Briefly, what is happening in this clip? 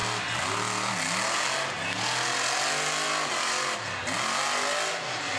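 Monster truck engine revving up and down several times under hard throttle as the truck drives and turns on a dirt arena floor.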